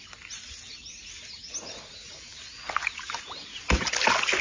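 A chunk of meat bait slapped down onto the pond's surface once, a sharp smack followed by about a second of splashing, used to call a crocodile in.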